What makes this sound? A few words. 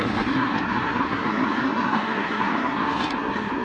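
rumble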